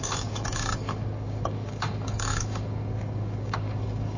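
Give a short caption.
A 14 mm ratcheting wrench clicking in short, irregular strokes as it snugs up the top nut of a rear shock absorber, over a steady low hum.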